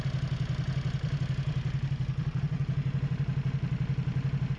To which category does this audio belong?
Sound effects > Other mechanisms, engines, machines